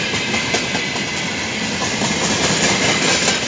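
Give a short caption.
Empty railway tank wagons of a freight train rolling past close by, with a continuous rumble and clatter of wheels on the rails that swells and eases as the cars go by.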